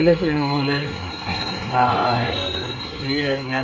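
A man speaking in short phrases, with a steady high-pitched whine behind his voice.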